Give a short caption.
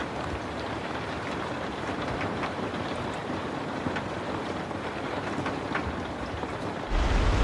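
Rain pattering steadily on a sailboat's windscreen, with many small drop ticks.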